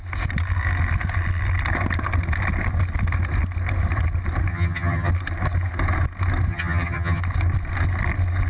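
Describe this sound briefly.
Mountain bike ridden fast over a dirt and gravel trail, heard from a camera on the seatpost: steady wind buffeting on the microphone and tyre rumble, with frequent knocks and rattles as the bike goes over bumps.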